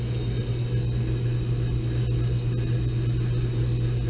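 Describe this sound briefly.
Steady low mechanical hum from a machine running in the room.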